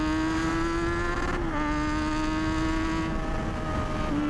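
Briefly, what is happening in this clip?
Kawasaki Z900's 948 cc inline-four, fitted with a full-system aftermarket exhaust, under full-throttle acceleration.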